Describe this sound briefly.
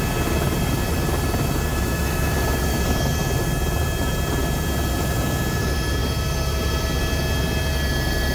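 Tour helicopter in flight, its engine and rotor running steadily: a constant low drone with several steady high whining tones over it.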